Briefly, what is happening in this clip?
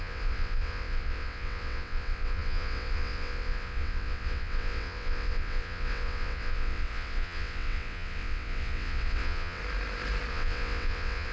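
Motorcycle riding at a steady cruising speed: heavy wind rumble on the camera's microphone over the engine's steady drone.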